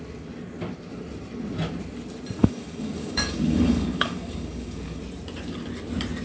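A few separate clinks of a steel spoon against steel dishes as spiced yogurt is mixed in a small steel bowl, over a faint steady sizzle of eggplants shallow-frying in oil.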